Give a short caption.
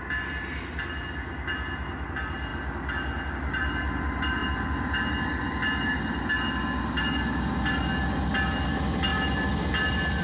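GE C44-9W diesel locomotive with its 16-cylinder engine running as it rolls slowly past at close range, a steady rumble that grows louder as it draws alongside.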